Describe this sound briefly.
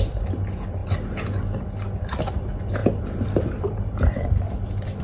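Golden retriever biting and chewing pieces of raw pear, with irregular crisp crunches throughout.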